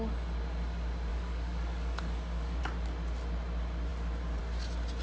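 Steady low hum of room noise, with a couple of faint ticks and a brief rustle near the end.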